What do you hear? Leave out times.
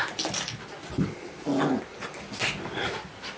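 A puppy and raccoons play-fighting, heard as a run of short, irregular growls and yelps with scuffling.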